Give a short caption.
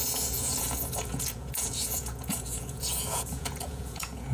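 Close-miked eating of saucy braised chicken.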